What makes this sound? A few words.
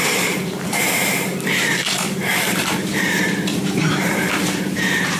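breathing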